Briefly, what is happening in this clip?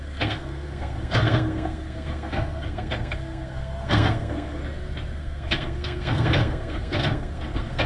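Komatsu crawler excavator's diesel engine running with a steady low drone, with frequent irregular clanks and knocks as its bucket digs into the dirt.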